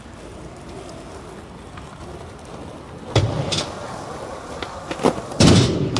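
Skateboard dropping in off a quarter pipe: a sharp clack of the wheels meeting the ramp about three seconds in, then a few sharp cracks of the board on the ground, the two loudest near the end. Low steady background hiss before the first clack.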